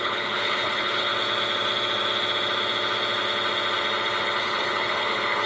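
Steady, unchanging hum made of many even tones from a powered-on laptop, its hard drive spinning.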